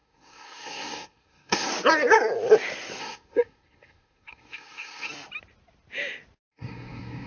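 Animal sounds: a breathy snort about half a second in, then a loud wavering call lasting over a second, followed by a few short high chirps.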